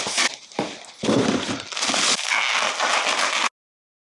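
Bubble wrap and plastic packaging crinkling and rustling as a wrapped package is handled and opened, with a thump a little under one and a half seconds in. The sound cuts off to dead silence about three and a half seconds in.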